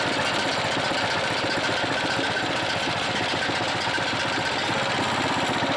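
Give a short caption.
Freshly reassembled Lifan 20 hp engine running steadily and loudly after a cold start that first failed because fuel was not getting through.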